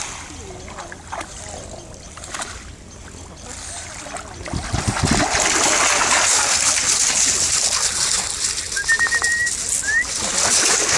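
Two French bulldogs splashing through shallow water at a pebbly shore. It is lighter paddling at first, then loud, continuous splashing from about four and a half seconds in. A short high whistle sounds briefly around the middle.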